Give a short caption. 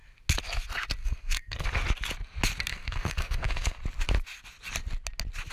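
Handling noise on a helmet-mounted action camera.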